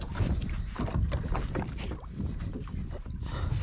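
Water lapping against a small boat's hull, with wind on the microphone and scattered light knocks and clicks.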